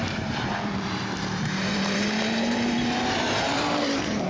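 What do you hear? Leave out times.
Audi TT RS rally car's turbocharged five-cylinder engine revving hard. Its pitch rises and falls repeatedly through gear changes and lifts.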